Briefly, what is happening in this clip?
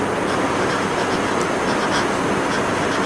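Felt-tip marker writing on paper: faint short scratches of the pen strokes over a steady background hiss.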